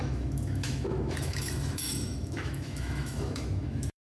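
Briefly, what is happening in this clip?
Restaurant ambience.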